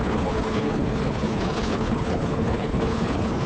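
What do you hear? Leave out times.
Wind rushing hard over the microphone on a Kawasaki Ninja ZX-10R at speed, with the bike's inline-four engine note faintly underneath, creeping slowly up in pitch.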